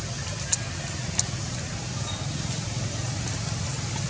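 Steady low rumble of outdoor background noise, with two short high chirps in the first second and a half.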